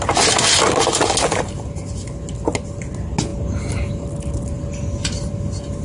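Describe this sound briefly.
Boiled crayfish, corn cobs and potatoes tumbling out of a perforated aluminum steamer basket into disposable aluminum foil pans.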